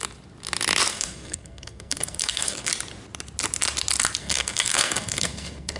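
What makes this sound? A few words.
lipstick case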